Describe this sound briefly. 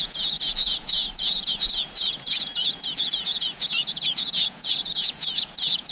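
Thrush nestlings begging: a dense, rapid run of high-pitched cheeping calls.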